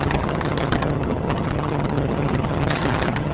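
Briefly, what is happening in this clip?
Mountain bike riding fast down a rough gravel track: rushing wind on the microphone over the rumble of the tyres, with frequent knocks and rattles as the bike hits bumps.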